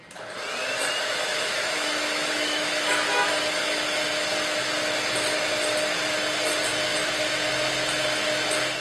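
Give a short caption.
Electric hand mixer beating whipping cream to soft peaks in a glass bowl.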